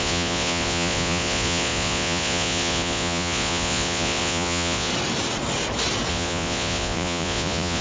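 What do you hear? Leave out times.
Electric angle grinder running steadily, its polishing pad rubbing along the edge of a granite countertop to bring the stone up to a shine.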